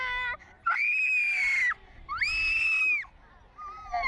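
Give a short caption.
A young child screaming and crying: a long wail that falls in pitch.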